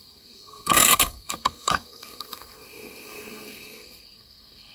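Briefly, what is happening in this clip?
Steady high-pitched chorus of night insects such as crickets.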